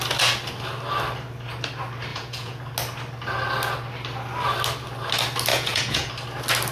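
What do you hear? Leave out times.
Irregular crackling and clicking of the clear plastic carrier sheet on heat-transfer vinyl as it is rubbed and peeled off a cotton T-shirt, over a low steady hum.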